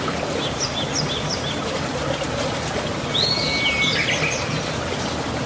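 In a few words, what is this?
birds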